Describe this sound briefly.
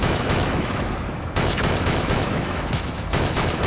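Automatic gunfire: a machine gun firing rapid shots in long bursts, with brief pauses between bursts.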